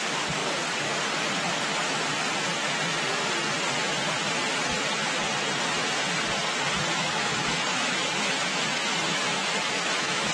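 Steady rushing of flowing water, an even hiss, with a few faint thuds near the end.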